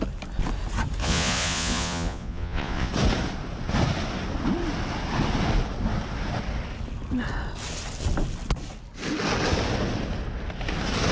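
Plastic trash bags and cardboard rustling and crinkling in a dumpster as they are rummaged through, swelling in loud bursts, with a single sharp click about eight and a half seconds in.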